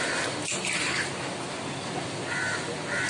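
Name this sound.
crow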